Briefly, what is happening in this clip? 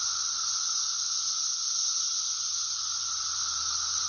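Massed chorus of 17-year periodical cicadas singing in the trees: a steady, unbroken drone with a high hissing buzz over a lower, narrower whine.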